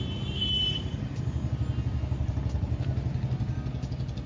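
Motorcycle engine running close by, a low pulsing beat that grows strongest in the middle and eases off near the end.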